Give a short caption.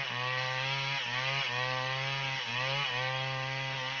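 Large two-stroke chainsaw running at full throttle while cutting through wood, its pitch wavering as the chain bites.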